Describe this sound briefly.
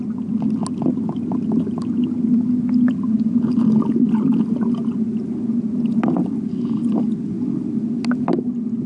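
Swimming-pool water heard from underwater as a husky swims: muffled gurgling and bubbling with scattered clicks and knocks over a low steady hum.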